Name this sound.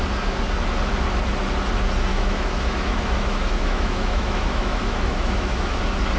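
welder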